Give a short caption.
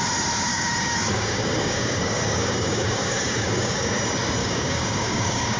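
A-10 Thunderbolt II's twin TF34 turbofan engines running on the ramp: a loud, steady jet noise with a high-pitched whine, shifting abruptly at cuts.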